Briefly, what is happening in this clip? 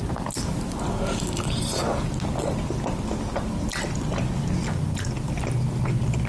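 Mouth sounds of eating a Georgian khinkali dumpling.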